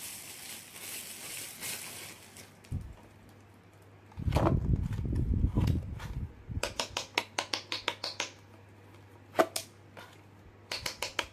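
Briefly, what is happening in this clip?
Hands handling a plastic crab-shaped push-button fidget toy: groups of quick sharp plastic clicks and taps, with low rumbling knocks as the toy is picked up, held and turned over, over a faint steady hum.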